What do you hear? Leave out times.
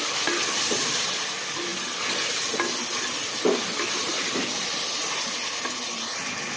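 Meat and ginger-garlic paste frying in oil in a metal pressure-cooker pot with a steady sizzle, stirred with a wooden spoon that scrapes and knocks against the pot now and then.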